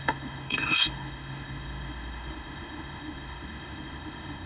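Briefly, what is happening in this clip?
Crochet hook and yarn being handled: a faint tick.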